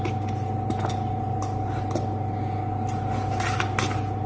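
Pen scratching and tapping on paper on a clipboard, a scatter of faint light clicks, over a steady background hum with a thin high tone.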